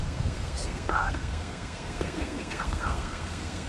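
Hushed human whispering over a steady low rumble on the microphone.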